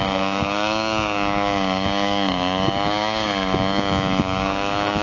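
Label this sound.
model airplane engine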